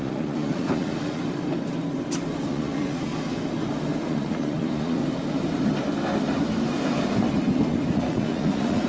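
Jeep Wrangler Rubicon's V6 engine running steadily at low revs as it crawls up a steep slickrock ledge, with one sharp click about two and a half seconds in.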